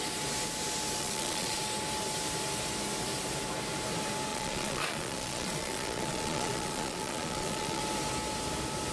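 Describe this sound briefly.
Car-wash interior-cleaning equipment running with a loud, steady rushing of air as dirt is cleaned out of a car's interior.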